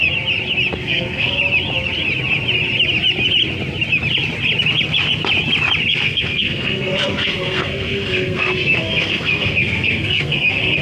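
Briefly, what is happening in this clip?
A flock of ducklings peeping continuously in a dense, high chorus, hungry and waiting to be fed. Occasional light knocks and scrapes of a wooden spatula on a plastic basin come through.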